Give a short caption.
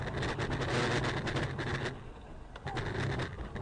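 A car driving on a wet road, heard from inside the car: steady road and engine noise.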